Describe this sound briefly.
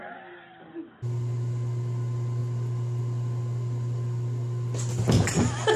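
A steady motor hum.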